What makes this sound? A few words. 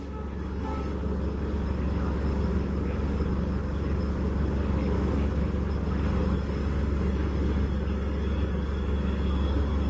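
diesel locomotive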